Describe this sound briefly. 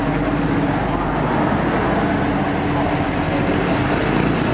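Heavy road traffic.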